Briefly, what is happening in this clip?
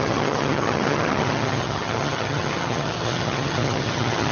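Rush of waves and wind on the microphone as a Sea Ray 420 Sundancer cruiser runs through the surf.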